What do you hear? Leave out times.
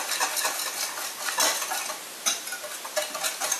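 Wire whisk beating thin liquid batter in a glass bowl: a rapid, steady ticking of the wires against the glass, with a few louder knocks.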